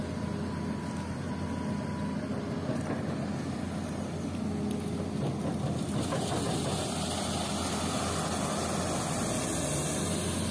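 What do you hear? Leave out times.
Diesel engine of a Hitachi hydraulic excavator running steadily under load as it digs and loads river sand into a dump truck, with the truck's engine idling alongside.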